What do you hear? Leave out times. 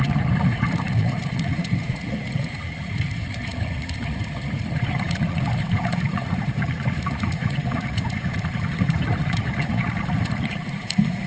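Muffled underwater noise from divers breathing on a third-lung hookah rig.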